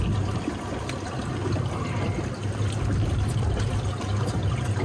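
Water sloshing and lapping against a boat hull, over a low steady hum.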